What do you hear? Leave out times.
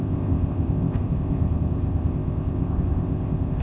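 Steady low rumble of aircraft cabin noise, engines and airflow heard from inside the cabin during the descent.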